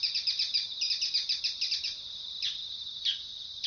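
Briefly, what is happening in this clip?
Steady high-pitched insect drone.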